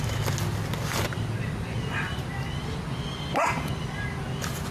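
A dog barks once, short and loud, about three and a half seconds in.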